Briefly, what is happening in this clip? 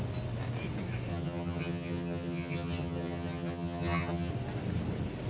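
Electric commuter train with a Toshiba IGBT VVVF traction inverter, heard from inside the car: the traction motors whine in a tone that climbs slowly as the train gathers speed. Under it runs a steady low rumble of the wheels on the rails, with scattered clicks.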